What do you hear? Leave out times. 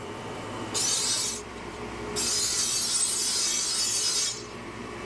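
Steel sword blade held against a spinning abrasive wheel on an electric bench grinder: a steady harsh hiss over the motor's low hum, breaking off briefly several times as the blade comes away from the wheel.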